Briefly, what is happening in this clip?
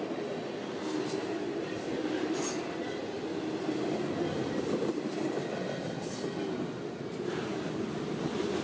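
Union Pacific freight train cars rolling past, a steady loud rumble and clatter of wheels on the rails. A few brief high squeals from the wheels rise over it now and then.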